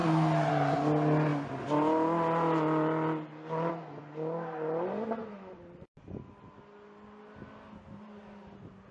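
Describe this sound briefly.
Historic rally car engines at full throttle on a hillclimb. One car is loud and close, its revs rising and dropping through quick gear changes.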